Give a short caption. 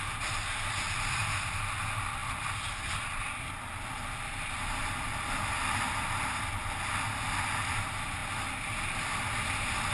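Wind rushing over a helmet-mounted GoPro camera on a bicycle descending at speed, mixed with tyre noise on asphalt.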